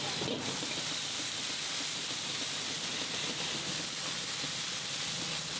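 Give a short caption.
Rice noodles sizzling in a very hot wok as they are tossed, a steady loud hiss of steam.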